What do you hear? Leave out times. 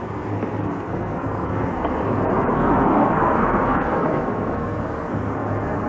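Street traffic passing.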